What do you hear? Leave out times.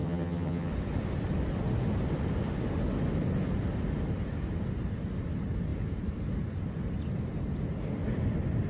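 Sea surf breaking on a sandy beach, a steady low rumble, mixed with wind on the microphone.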